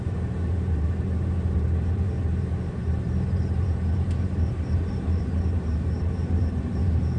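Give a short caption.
Steady low engine and road drone inside the cabin of an ambulance driving along a paved road, even in level throughout.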